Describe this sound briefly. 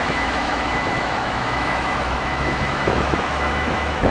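Level crossing warning bells ringing steadily while the crossing is closed.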